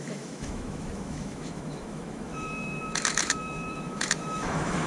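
Camera shutter firing in a quick burst of about five frames, then two more a second later, over street background noise. A steady high tone is heard for about two seconds around the shots.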